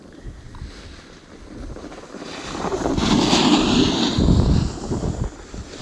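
Snowboard sliding and scraping over packed snow as a rider passes close by: a rushing hiss that swells up in the middle and fades away again.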